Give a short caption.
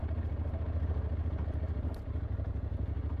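Honda NC750X parallel-twin engine running steadily as the motorcycle rides along.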